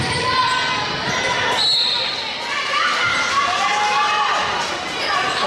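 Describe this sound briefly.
A basketball is dribbled on a hardwood gym floor while sneakers squeak in short bursts, all echoing in a large gym, with voices calling out.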